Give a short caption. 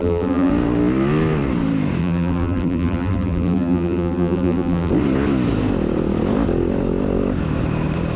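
2021 Yamaha YZ250FX's single-cylinder four-stroke engine running hard under the rider, its pitch rising and falling over and over as the throttle is opened and closed.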